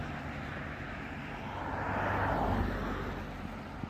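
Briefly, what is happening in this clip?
Road traffic on a wet road.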